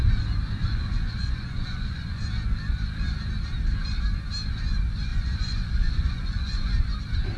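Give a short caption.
A large flock of migrating geese honking overhead, many calls overlapping into a continuous clamour, with a low rumble underneath.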